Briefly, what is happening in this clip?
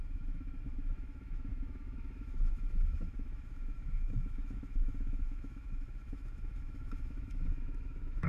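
Honda CRF250L's single-cylinder four-stroke engine running steadily at low trail speed. A few sharp knocks come through as the bike goes over rough ground.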